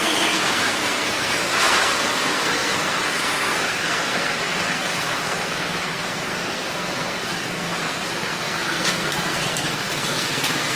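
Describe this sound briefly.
Slow road traffic passing close by on a wet, broken street: car and van engines and tyres, with a motorcycle among them.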